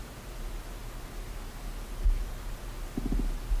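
Low steady hum and room noise on a microphone, with one soft low thump a little past halfway.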